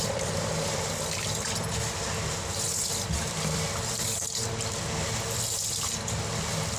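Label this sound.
water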